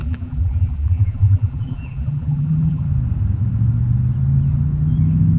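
Nearby lawn mower engines droning steadily, their pitch rising and falling a little.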